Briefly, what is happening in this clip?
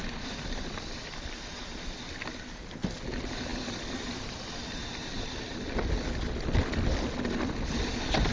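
Mountain bike riding down a dirt trail.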